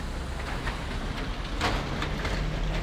Ascolto il tuo cuore, città. I listen to your heart, city. Chapter LXVIII - Walk in reopened Valentino park in the time of COVID19: soundwalk
"Walk in reopened Valentino park in the time of COVID19": soundwalk
Chapter LXVIII of Ascolto il tuo cuore, città. I listen to your heart, city
Wednesday May 6th 2020. San Salvario district Turin, to reopened Valentino park and back, fifty seven days (but thid day of Phase 2) of emergency disposition due to the epidemic of COVID19
Start at 4:39 p.m. end at 5:36 p.m. duration of recording 56’’40”
The entire path is associated with a synchronized GPS track recorded in the (kmz, kml, gpx) files downloadable here: